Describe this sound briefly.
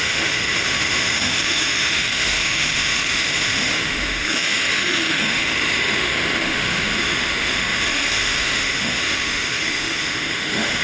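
Motocross bike engines running inside a large hall.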